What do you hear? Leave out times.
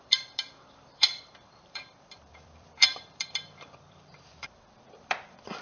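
Light, irregular metallic clicks and taps as a bolt is threaded by hand into an aluminium park-brake cable clip under a car.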